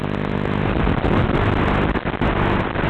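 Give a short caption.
Racing quadcopter's motors and propellers buzzing steadily, heard over the analog FPV video link.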